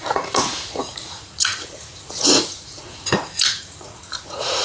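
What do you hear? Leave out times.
Close-up eating sounds of a person chewing Korean spicy seafood noodles (jjamppong).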